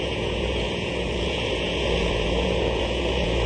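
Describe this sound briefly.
Steady static-like hiss with a low hum underneath.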